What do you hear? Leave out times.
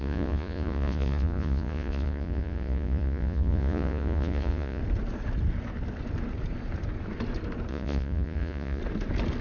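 Mountain bike descending a dirt singletrack trail: a steady rush of riding noise heaviest in the low end, with scattered clicks and rattles from the bike.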